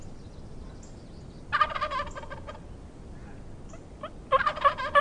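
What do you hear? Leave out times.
Wild turkey toms gobbling.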